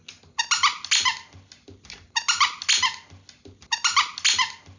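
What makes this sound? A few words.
squeaky toy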